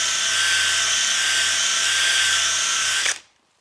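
Cordless drill spinning a rotary unicorn brush across a ski base, brushing off hard matte black wax: a steady motor whine over the hiss of the bristles on the base. The drill stops abruptly a little over three seconds in.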